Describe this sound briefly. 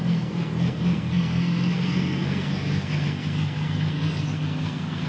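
A vehicle engine idling: a steady low hum that holds through without change.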